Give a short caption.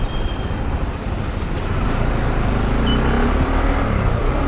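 Motorcycle riding along a busy city street: a steady low rumble of engine and wind, with surrounding road traffic.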